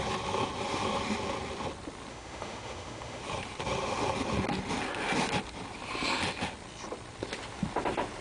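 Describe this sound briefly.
Model freight train rolling along the track, its wagon wheels rattling and clicking over the rail joints, in two rattling spells with sharp clicks between them.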